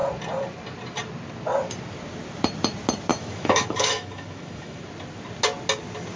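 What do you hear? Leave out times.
Light hammer taps and metallic clinks from a thin steel ABS sensor disc being straightened on a flat metal block, and the disc clicking against a glass plate as it is checked for flatness. The disc is bent, which keeps the ABS warning light on. The taps come in short irregular clusters throughout.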